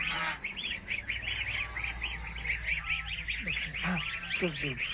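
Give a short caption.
A group of goslings peeping without pause, many rapid high calls overlapping.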